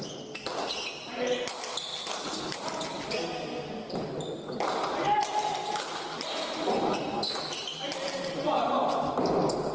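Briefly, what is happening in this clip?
Basque pelota ball repeatedly striking the walls and floor of an indoor court and being hit back, sharp impacts that echo in the hall, with voices throughout.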